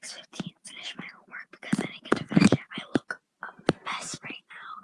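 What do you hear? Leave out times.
A girl whispering rapidly, close to the microphone.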